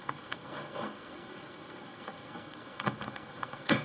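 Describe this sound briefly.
Lock pick working the pin stack of a BKS euro-cylinder held under tension with a wrench: irregular small ticks and scrapes.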